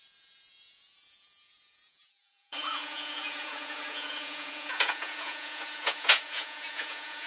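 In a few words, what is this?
circular saw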